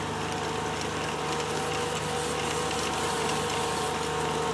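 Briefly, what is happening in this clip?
Kubota RTV 1140 CPX's three-cylinder diesel engine running steadily under load as the tracked utility vehicle drives through deep snow, with scattered knocks and rattles.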